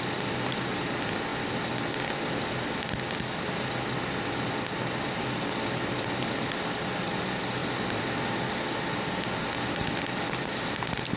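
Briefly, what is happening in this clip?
Steady engine running with a low hum and a few held tones over a wash of noise.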